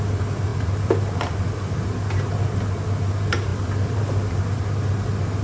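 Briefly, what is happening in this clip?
Wooden spatula stirring spaghetti in cream sauce in a stainless steel pot, with irregular light knocks against the pot.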